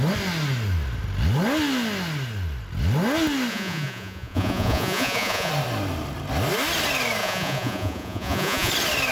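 Kawasaki Ninja ZX-10R inline-four engine revved in three sharp throttle blips, each rising quickly and falling back. About halfway through, a supercharged Kawasaki Ninja H2 is revved three times, and a thin falling whistle trails each blip.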